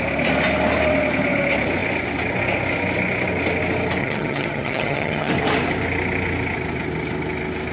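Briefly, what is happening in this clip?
Forklift engine running, its pitch rising and falling several times as the machine drives, reverses and lifts a loaded pallet, with a steady high whine and a few sharp knocks from the forks and pallets.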